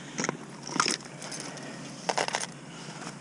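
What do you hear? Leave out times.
A hand rummaging in a fabric backpack.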